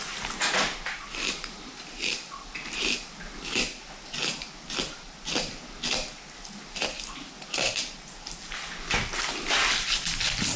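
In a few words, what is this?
knife cutting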